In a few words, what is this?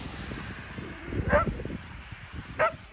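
dog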